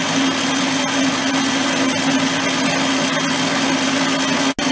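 Electric stand mixer running at high speed, beating sugar and oil in a stainless steel bowl: a steady motor whine over a constant hum. It breaks off for an instant near the end, then runs on.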